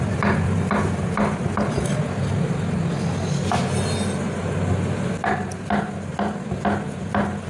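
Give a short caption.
Kitchen knife slicing a peeled banana into rounds on a wooden cutting board.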